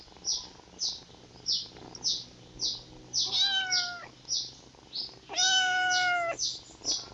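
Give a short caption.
Young kitten crying for its mother: about five loud, high-pitched meows at uneven intervals.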